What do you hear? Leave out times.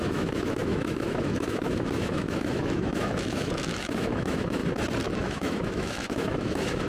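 Fireworks: a dense, unbroken crackle of many rapid small bangs, loud and steady, with a few brief dips.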